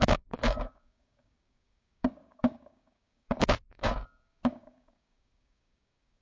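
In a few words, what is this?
shotgun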